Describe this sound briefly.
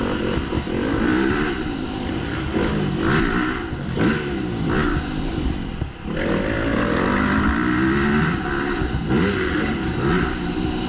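Motocross bike engine revving up and dropping back over and over as it is ridden around a dirt track.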